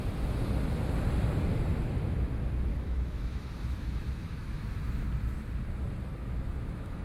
Beibin Park, Hualien City - Sound of the waves
Cloudy day, Sound of the waves, Binaural recordings, Sony PCM D50+ Soundman OKM II
Hualian City, 花蓮北濱外環道